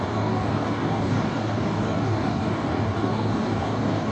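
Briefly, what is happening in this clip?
An old, retro-style bathroom hand dryer running continuously: a steady rush of blown air with a low, constant hum under it.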